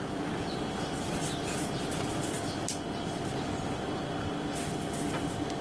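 Steady hum of room noise with soft rustles from hands picking pieces of red bean paste off a ceramic plate, and one sharp click about three seconds in.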